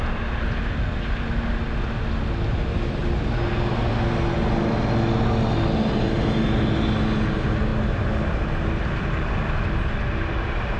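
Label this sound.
vehicle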